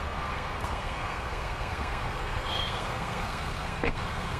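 Steady rumble of road traffic with a low hum, and a single sharp click about four seconds in.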